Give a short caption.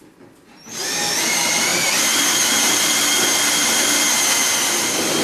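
Cordless drill running steadily as it bores into the sheet-steel radiator support of a truck.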